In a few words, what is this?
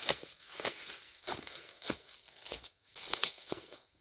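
footsteps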